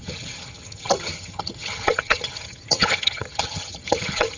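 A hand squishing and turning masala-marinated chicken pieces with raw egg in a bowl, making irregular wet squelches and slaps. The loudest come about a second in, around two seconds and near the end.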